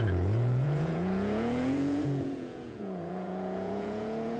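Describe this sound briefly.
Car engine revving up and down several times, starting suddenly.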